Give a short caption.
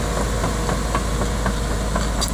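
Sumitomo SH210 hydraulic excavator's diesel engine running steadily.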